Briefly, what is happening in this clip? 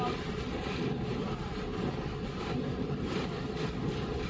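Onboard sound of a JR KiHa 40 series diesel railcar running along the line: a steady rumble of engine and wheels on rail with a constant whine, and scattered faint clicks.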